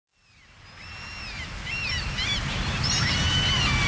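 Gulls calling faintly, short gliding cries over a low steady rumble, fading in from silence and growing louder toward the end.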